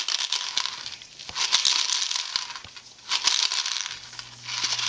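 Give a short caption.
Clear plastic toy rattle shaken in five bursts, its loose contents rattling hard inside; the first burst is the longest.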